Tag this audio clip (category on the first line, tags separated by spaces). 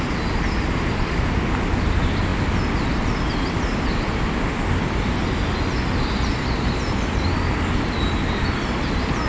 Soundscapes > Nature
nature natural-soundscape artistic-intervention alice-holt-forest soundscape field-recording sound-installation weather-data phenological-recording Dendrophone raspberry-pi modified-soundscape data-to-sound